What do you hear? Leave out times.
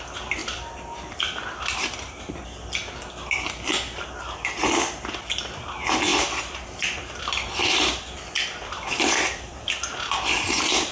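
A person eating a bowl of milk-soaked shredded wheat cereal with berries: repeated chewing and slurping of spoonfuls.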